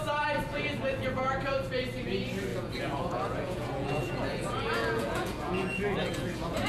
vancouver, grouse mountain, skyride station
at grouse mountain ground station - people entering the cabin, talking youth group
soundmap international
social ambiences/ listen to the people - in & outdoor nearfield recordings